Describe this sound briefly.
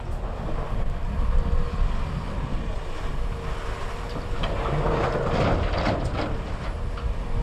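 Cat 340F excavator's diesel engine running steadily under working load.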